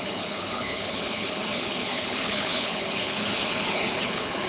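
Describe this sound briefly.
Steady rasping, hissing workshop noise.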